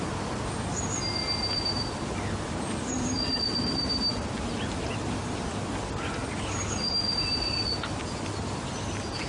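A bird giving a thin, high, level whistled note three times, each about a second long and each led by a brief higher note, over faint steady background noise.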